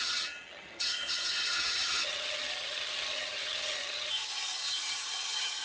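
Power tools cutting a metal plate clamped in a vise: an angle grinder, then a small handheld circular saw. A loud, harsh cutting noise breaks off briefly about half a second in, then resumes and changes character twice, with a steady whine through the middle.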